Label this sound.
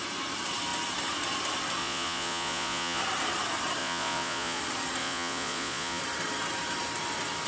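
band sawmill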